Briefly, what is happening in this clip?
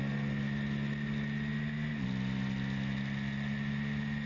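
Onboard sound of a twin-cylinder race motorcycle engine under hard acceleration, its pitch stepping with each gear change.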